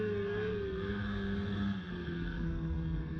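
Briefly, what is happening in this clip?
Snowmobile engine heard from on board as it is ridden, revving up and down.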